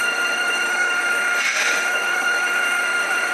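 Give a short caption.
Model diesel-hauled coal train running on the layout: a steady whine from the locomotive drives over the rattling clatter of the cars rolling along the track.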